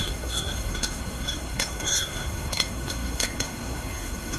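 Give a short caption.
Soft, irregular taps and clinks on glass wine bottles, each tap leaving a brief high ringing tone.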